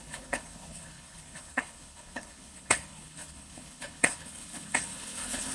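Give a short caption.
A homemade scissor lift table being raised by foot-pumping its hydraulic bottle jack.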